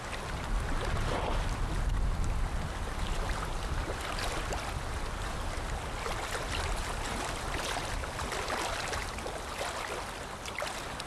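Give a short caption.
Rushing, splashing water from a passing container ship's bow wave and wash, with wind gusting on the microphone as a low rumble.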